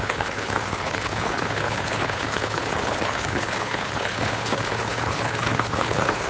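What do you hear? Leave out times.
Heavy rain falling on flooded ground and standing water, a steady hiss of drops.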